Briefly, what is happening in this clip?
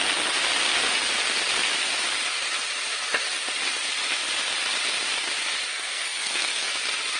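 Potato and cauliflower pieces sizzling in hot oil in a wok, stir-fried with a spatula that scrapes and knocks against the pan.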